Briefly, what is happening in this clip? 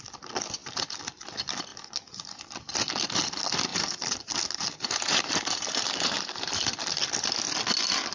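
A thin clear plastic bag crinkling and tearing as it is handled and opened, with the small plastic Lego parts inside clicking against each other. The noise comes in long stretches with short breaks.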